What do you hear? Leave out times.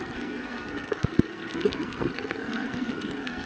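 Underwater sound picked up by a camera filming below the surface: a muffled, continuous sloshing and rumbling of moving water, with many scattered short clicks and taps.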